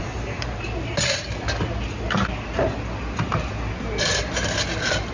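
Plastic rice paddle scooping cooked rice from a rice cooker's pot into a paper takeaway box, with several sharp knocks and taps, the loudest about half a second in, and a run of clattering near the end. A low steady hum runs underneath.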